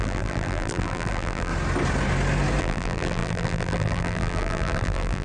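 Farm tractor's diesel engine running steadily as the tractor drives past close by, swelling a little midway and easing off toward the end.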